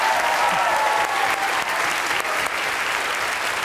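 Audience applause: a large crowd clapping together, steady and dense throughout.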